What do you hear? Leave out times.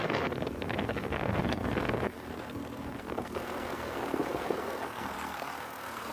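Honda Vario scooter's single-cylinder engine running steadily under way.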